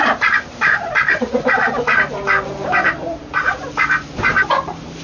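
White domestic ducks quacking: a rapid, uneven run of short quacks, about three a second, falling quiet in the last second.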